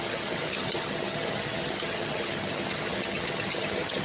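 Socket ratchet wrench clicking as it is worked on a gear-train bolt of a Hino 300 engine: a few separate sharp clicks, and about three seconds in a quick run of faint ticks as the handle swings back. A steady hum runs underneath.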